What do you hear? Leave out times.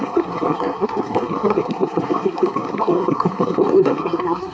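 Scuba diver breathing underwater through a regulator.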